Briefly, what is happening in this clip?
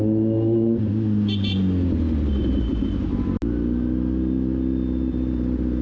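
Kawasaki Z900's inline-four motorcycle engine.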